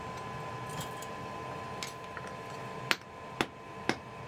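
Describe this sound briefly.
Blacksmith's hand hammer striking a steel kanna (Japanese plane) blade on an anvil.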